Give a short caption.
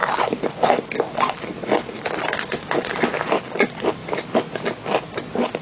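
Close-miked eating of deep-fried, breadcrumb-crusted Japanese curry bread (kare pan).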